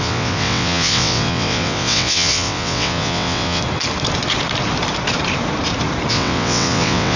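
Dry leaves crackling in a few scattered sharp snaps as monkeys move across leaf-littered ground, over a steady outdoor hiss.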